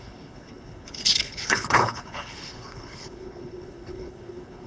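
A picture book's page being turned: a few short papery rustles between about one and two and a half seconds in.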